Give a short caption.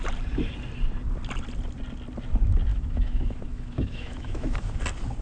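Fishing boat slow-trolling under an electric trolling motor: a low rumble with a faint steady hum, and scattered clicks and knocks of rods and gear being handled.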